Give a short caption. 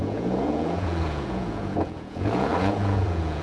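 Toyota Duet's K3-VE 1.3-litre four-cylinder engine breathing through a semi-straight-piped exhaust with the muffler largely removed, revved again and again while parked. It climbs and falls in a run of blips.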